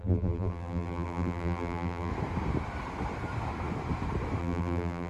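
Yamagata Shinkansen E3-series 'Tsubasa' train running past close by: a loud, steady rush of wheel and running noise that swells up at the start and holds.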